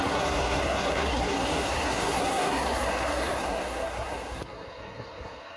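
Freight train of ore hopper cars rolling past, a steady rumble of steel wheels on the rails that fades a little and then drops off sharply about four and a half seconds in, leaving only a faint rumble.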